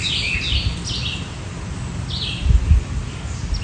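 A songbird chirping: a quick run of short, falling notes at the start, then a few more later, over a low outdoor rumble. A couple of low thumps come about two and three-quarter seconds in.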